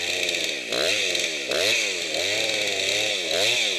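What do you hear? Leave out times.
Gas chainsaw cutting through an elm trunk.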